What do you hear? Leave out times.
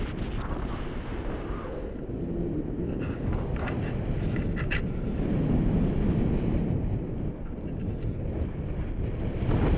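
Wind rushing over a handheld camera's microphone in tandem paraglider flight.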